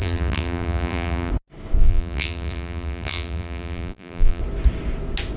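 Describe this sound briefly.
Scattered sharp clicks and snaps from a smartphone's plastic frame and parts being pressed and handled by fingers and tweezers.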